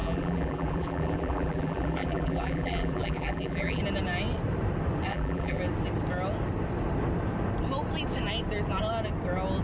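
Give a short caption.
A woman talking inside a car's cabin while it drives, over a steady low rumble of road and engine noise.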